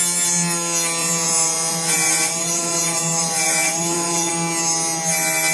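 Homemade mini table saw driven by a 775 DC motor, its blade cutting through an MDF board: a steady motor whine with the rasp of the cut. The pitch drops slightly about one and a half seconds in as the blade takes load and comes back up about three and a half seconds in.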